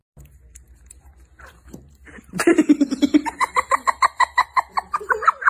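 A person laughing hard in rapid, high-pitched bursts, starting about two seconds in.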